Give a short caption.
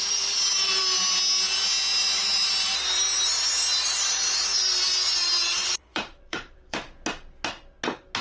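Parts-washer pump humming and solvent splashing over a gloved hand working inside a cast worm gearbox housing.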